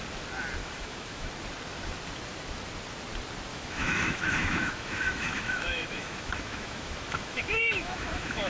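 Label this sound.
voices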